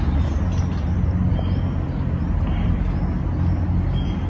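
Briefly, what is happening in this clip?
Urban outdoor ambience: a steady low rumble of distant road traffic.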